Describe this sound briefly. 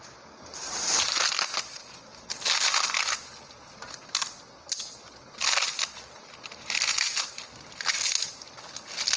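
Crisp sheets of dried bean-curd skin (kembang tahu) being crushed and torn by hand, a long run of irregular crackling crunches.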